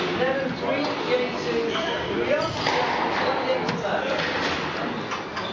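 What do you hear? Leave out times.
Squash rally.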